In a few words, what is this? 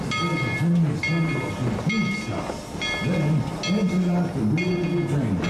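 steam whistle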